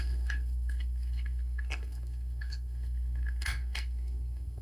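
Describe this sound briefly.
Small plastic miniature arcade-cabinet pieces clicking and scraping as they are pressed and lined up by hand. There are a few sharp clicks.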